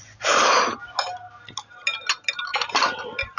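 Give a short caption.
Wooden chopsticks clicking and clinking against glass bowls while eating noodles, in many small irregular taps.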